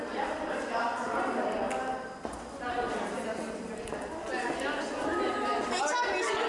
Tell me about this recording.
Alone on the funicular getting to the castle. Once arrived, I walk across a group of students and finally walk outside with a view on the valley